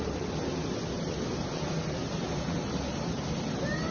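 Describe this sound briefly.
Heavy downpour of rain mixed with small hail beating on stone paving, a dense steady hiss.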